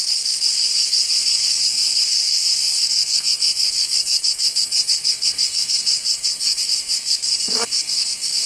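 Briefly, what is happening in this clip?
Cicadas buzzing: a steady high, finely pulsing insect drone.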